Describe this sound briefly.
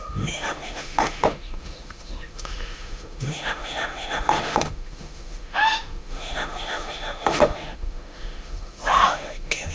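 Hen's eggs being set one by one into a plastic egg carton, giving several sharp clicks, while a broody bantam hen calls on and off.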